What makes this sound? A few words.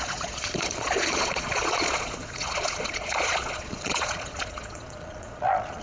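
splashing water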